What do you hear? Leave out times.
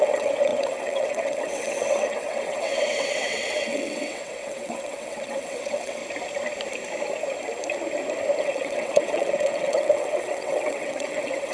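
Underwater sound of a scuba diver breathing through a regulator.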